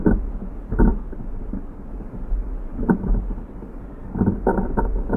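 Black-capped chickadees pecking and hopping on a wooden platform feeder among sunflower seeds: scattered knocks and taps on the wood, then a quick run of taps near the end.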